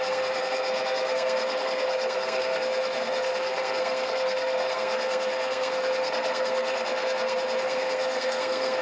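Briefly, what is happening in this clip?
Metal lathe running at a steady speed, the chuck spinning with a steady whine over the drive's mechanical noise.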